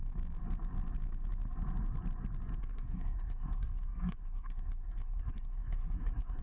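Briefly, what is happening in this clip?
A mountain bike ridden over a dry dirt singletrack, heard close up: a loud, steady rumble of tyres on the trail and air on the microphone, with constant small rattles and knocks from the bike over bumps.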